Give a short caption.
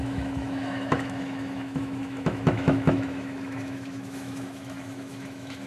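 Beaten eggs sizzling in a nonstick frying pan over the steady hum of an air fryer running.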